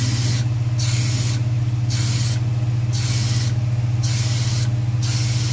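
Aerosol can of A/C flush solvent spraying through a plastic tube into the evaporator port, in short hissing bursts about once a second, six in all, over a steady low hum.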